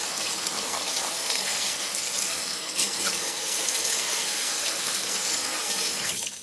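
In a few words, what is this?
water tap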